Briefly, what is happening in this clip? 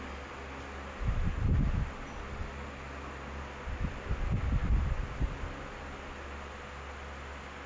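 Pencil writing a word on notebook paper.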